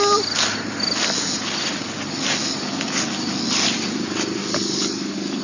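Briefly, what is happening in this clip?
Insects chirping steadily.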